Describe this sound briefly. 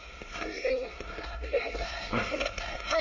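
A young child's high voice chattering and calling out in short snatches.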